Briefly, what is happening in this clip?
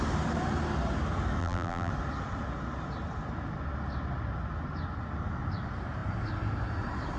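A car passing close by through a street intersection.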